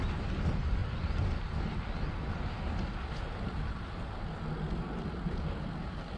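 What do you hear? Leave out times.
Wind noise on the microphone of a camera riding on a moving bicycle: a steady low rumble with a hiss of air and road noise over it.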